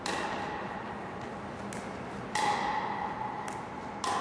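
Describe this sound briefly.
Pickleball paddles striking plastic pickleballs in a rally.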